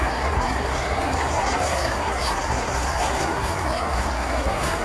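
Steady outdoor background noise with a low rumble, a small bird singing faint high trills in short runs, and a few soft ticks.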